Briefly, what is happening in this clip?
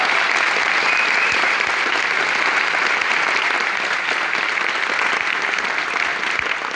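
Theatre audience and cast applauding: a dense, steady clatter of many hands clapping.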